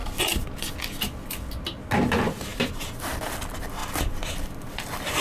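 Cardboard trading-card box being handled: the lid slid off the tray and a plastic-cased card lifted out of its foam insert, with soft scraping and a few light knocks, the sharpest about one and a half seconds in.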